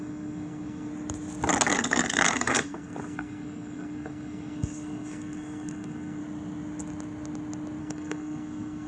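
The homemade air conditioner's electric fan motor runs with a steady hum, then drops in pitch and winds down as it is switched off near the end. About one and a half seconds in, a loud burst of noise lasts about a second.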